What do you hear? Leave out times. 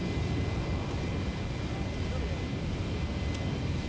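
Jet airliner noise running steadily at close range, a dense rumble with a constant high-pitched turbine whine.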